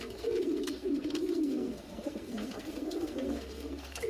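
Belgian racing pigeon hen cooing continuously in a low, warbling run of coos. It is the defensive cooing of a hen guarding her nest box and young squab against an intruding hand.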